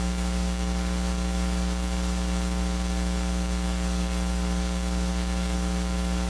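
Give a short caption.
Steady electrical mains hum at about 60 Hz with a buzzy stack of overtones, unchanging throughout. No other sound comes through it.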